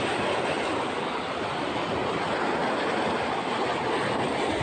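Sea waves washing and breaking over rocks, a steady rush of surf that swells louder about halfway through and again near the end.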